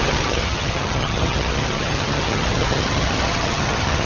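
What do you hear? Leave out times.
Lake Michigan waves breaking and washing up on a sandy shore.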